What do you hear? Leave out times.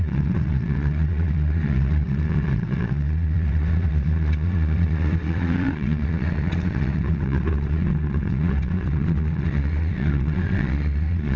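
Toyota Corolla GT rally car's engine heard from inside the cabin, running hard under load and rising and falling in pitch as the car is driven flat out, with steady tyre and road noise underneath.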